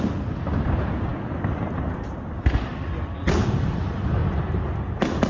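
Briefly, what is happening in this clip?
Aerial fireworks shells bursting overhead.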